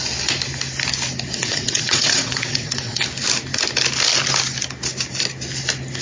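Thin clear plastic packaging crinkling and rustling in the hands as a sticker is worked out of it, in irregular crackles.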